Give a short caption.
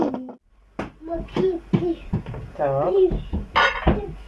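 Mostly soft, scattered voices.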